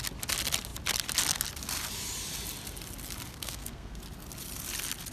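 A paper takeaway bag and aluminium foil crinkling and crackling as a wrapped sandwich is pulled out and unwrapped by hand, in uneven bursts of rustling, over a steady low rumble.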